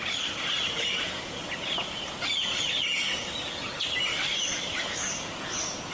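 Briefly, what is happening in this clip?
Small birds chirping and chattering in dense, rapid runs of short high calls, over a faint steady background hiss.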